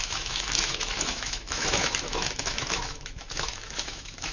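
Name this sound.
paper wrapper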